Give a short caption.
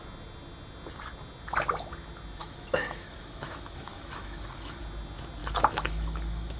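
Scottish terrier blowing bubbles in water: about five short bursts of bubbling and splashing.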